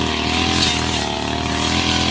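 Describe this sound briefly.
Backpack brush cutter's small petrol engine running steadily at cutting speed, its pitch wavering slightly as the circular blade cuts through tall grass.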